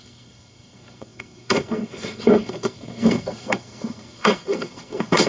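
Scissors cutting through a thick plastic liquid-soap jug: a string of uneven snips that starts about one and a half seconds in, after near silence.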